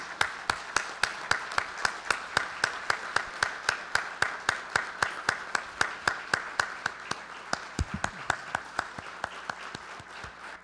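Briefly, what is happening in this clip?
An audience applauding.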